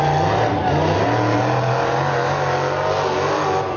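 Demolition derby pickup truck engines revving up and down as the trucks drive across the dirt arena.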